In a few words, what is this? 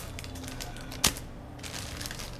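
plastic wrapper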